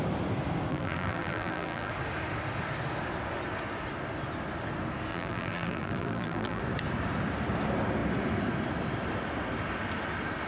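Boeing 747-400 jet engines running at low taxi power, a steady rumble with a faint high whine that comes in after about a second and a half.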